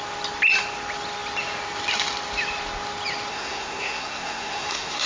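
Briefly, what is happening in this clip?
Birds chirping.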